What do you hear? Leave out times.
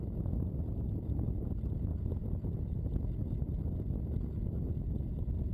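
Wind buffeting the microphone of a camera on a moving bicycle: a steady low rumble with no clear tones.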